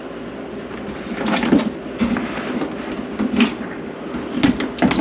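Light plastic clicks and knocks, a few scattered over several seconds, as a yellow plastic egg-turner rack and its small turner motor are handled and fitted into a plastic egg incubator.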